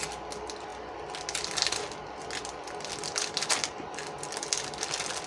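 Clear plastic packaging bag crinkling and crackling irregularly as it is handled around sheets of cardstock.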